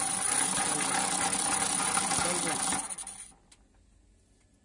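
1990-vintage hand-cranked cast-iron grinder spun fast with a small metal piece held against its grinding wheel: a loud, steady grinding hiss with a steady whine from the wheel and gearing. It winds down and stops about three seconds in.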